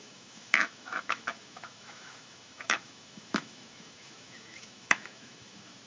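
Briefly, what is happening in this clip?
Small plastic toy playset barrels being set down on a wooden floor: a scatter of light, sharp clicks and taps, a dozen or so at irregular intervals.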